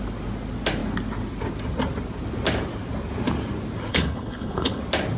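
Sparse light clicks and taps of small metal stove parts being handled and a screwdriver tip set into a screw, about seven over the few seconds, the loudest a little over three and a half seconds in.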